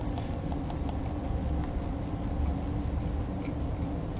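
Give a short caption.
A steady low hum of lab equipment, with faint scraping and light ticks from a small scoop taking conductive mounting powder and tipping it into a metallurgical mounting press's mould.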